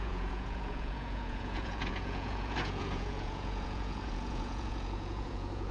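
Diesel tractor engine running steadily at low revs, with a brief knock about two and a half seconds in.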